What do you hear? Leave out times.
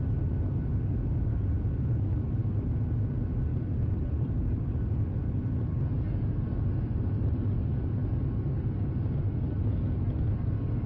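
Jet airliner's turbofan engines at climb power after takeoff, heard inside the cabin: a loud, steady noise with a deep rumble and a faint, steady whine above it.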